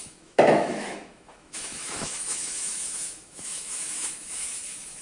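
A knock about half a second in as the plastic flour bowl is set down on the table, then a thin plastic bag rustling and crinkling steadily as the dough is unwrapped from it.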